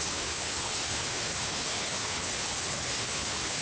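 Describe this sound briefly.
Waterfall rushing steadily at its base: an unbroken, even hiss of falling water splashing on rock.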